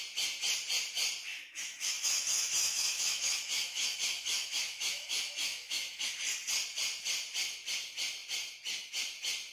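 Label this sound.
bulbul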